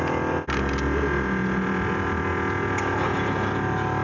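Car engine and road noise heard inside the cabin while driving, a steady drone. The sound drops out briefly just over half a second in.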